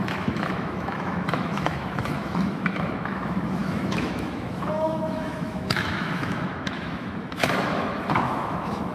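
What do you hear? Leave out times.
Ice rink practice noise: goalie skate blades scraping the ice.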